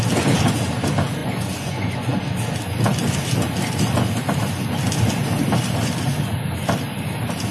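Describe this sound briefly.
Passenger train running on the rails, heard from inside the carriage: a steady low rumble with scattered clicks and knocks from the wheels on the track.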